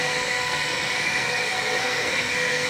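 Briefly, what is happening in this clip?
CNC router spindle running steadily as it carves a wooden relief panel: a constant machine whine over an even noise of cutting.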